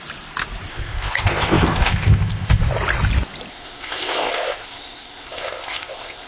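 Shallow seawater sloshing and trickling in a reef tide pool, with a low wind rumble on the microphone and small clicks. About three and a half seconds in it drops abruptly to a quieter, thinner trickle.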